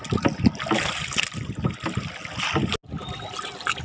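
Water splashing and trickling around a small boat, in irregular splashes. The sound drops out for an instant about three seconds in.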